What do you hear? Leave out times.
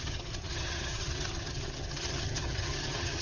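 Shredded hash browns sizzling steadily as they fry in a skillet, with a spatula scraping and turning them in the pan.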